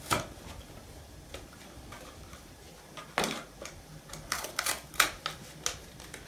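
Plastic blister packaging of a Hot Wheels toy car crackling and clicking as it is pried open by hand: a few scattered sharp clicks, with a quick cluster of them about four and a half seconds in.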